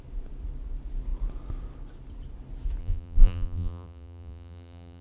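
A few computer mouse clicks over faint room noise, the loudest a sharp click with a low thump about three seconds in.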